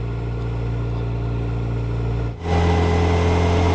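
Yamaha FJR1300 motorcycle's inline-four engine running at a steady cruising pitch, heard from the rider's seat. About two and a half seconds in it cuts abruptly to a louder stretch with much more wind and road noise over a stronger steady engine hum.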